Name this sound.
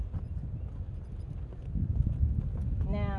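horse hooves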